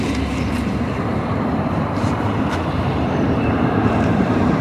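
Steady low rumbling outdoor background noise with no distinct bird calls or other clear events.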